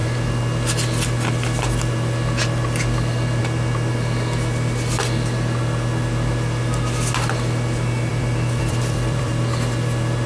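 Small clicks and taps of two smartphones' plastic bodies being handled and turned in the hands, over a steady low electrical hum; the two sharpest clicks come about halfway through and two seconds later.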